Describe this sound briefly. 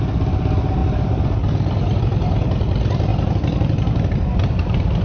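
Kawasaki Ninja sport bike's engine running steadily at low revs while the bike is eased slowly into a parking spot.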